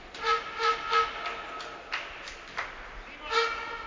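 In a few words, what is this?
horn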